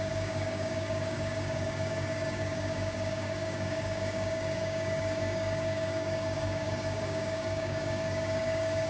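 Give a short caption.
Vacuum pump running steadily, a constant hum with a high whine, drawing vacuum to pull resin through a carbon-fibre layup in a VARTM mould.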